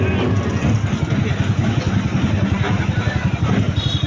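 Diesel tractor engine running with a fast, even chugging beat.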